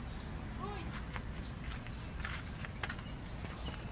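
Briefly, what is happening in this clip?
Steady, high-pitched drone of insects such as crickets, unbroken throughout.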